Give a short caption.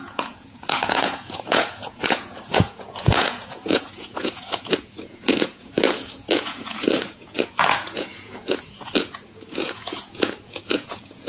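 Chunks of half-roasted grey clay snapped and crushed by hand in a plastic bowl: a run of sharp, dry crunches and cracks at an irregular pace. The clay is crisp from roasting.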